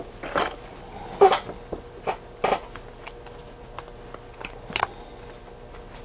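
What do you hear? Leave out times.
Rubber tire being worked by hand onto a robot-kit wheel.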